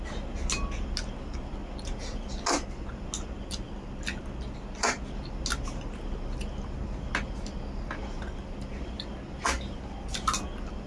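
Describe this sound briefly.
Short, sharp sucks and slurps from a mouth pulling cooked snails out of their shells, about seven at uneven gaps.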